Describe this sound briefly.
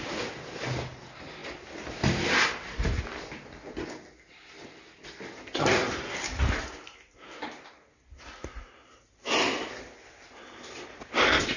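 Scraping and rustling of a person squeezing through a tight cave passage, as clothing and hands brush and drag against the rock. The scrapes come irregularly.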